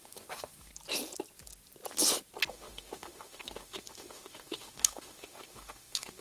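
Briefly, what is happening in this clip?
Close-miked chewing and biting, mostly on braised pork belly, with wet mouth sounds and irregular crunchy bites.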